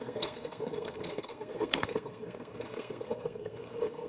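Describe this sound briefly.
Pot of water with eggs in it coming up to a boil on the stove: steady bubbling and crackling with frequent small ticks and pops, short of a hard boil.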